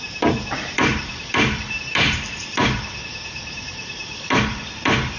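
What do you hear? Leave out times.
Machete blows chopping into a wooden pole.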